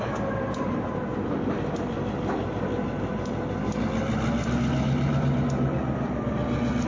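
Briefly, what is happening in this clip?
CSX SW1001 switcher locomotive's diesel engine running steadily as it pulls tank cars slowly through a street crossing. Irregular clicks and a wavering squeal come from the wheels of the moving train.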